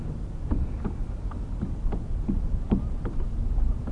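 Light, irregular knocks and lapping of water against a kayak hull, over a low rumble.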